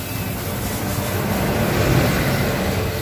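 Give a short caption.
Background traffic: a steady low engine hum.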